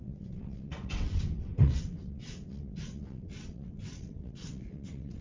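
An arm cast being taken off: a rustle and a thump about half a second in, then a run of short, regular cutting or scraping strokes about two a second. A low steady hum runs underneath.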